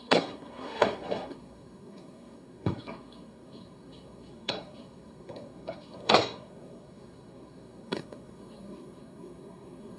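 A ceramic plate clinking and knocking against a wire dish drying rack as it is handled in and out of the rack: about seven separate sharp knocks with a short ring, the loudest about six seconds in.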